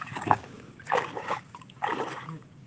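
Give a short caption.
Sloshing steps wading through floodwater.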